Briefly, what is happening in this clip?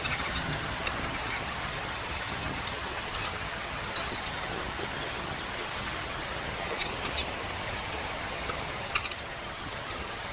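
Eggs and sausages sizzling in a No. 3 Griswold cast iron skillet over a small wood-fired stick stove: a steady hiss with a few sharp clicks now and then.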